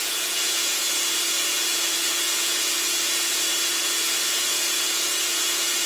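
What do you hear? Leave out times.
Electric food processor running loud and steady, its blade grinding a falafel mix of chickpeas, parsley, cilantro and onion; a constant motor hum with a steady tone over it.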